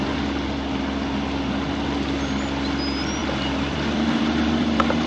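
A 60-horsepower outboard motor running steadily, pushing the boat along at speed, with water rushing past the hull. The engine gets a little louder about three and a half seconds in.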